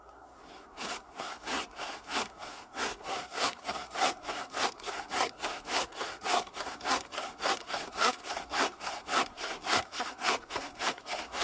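Homemade wooden-framed bucksaw cutting through a birch pole in steady back-and-forth strokes, about three a second, starting about half a second in.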